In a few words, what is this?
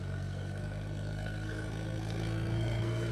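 tractor engine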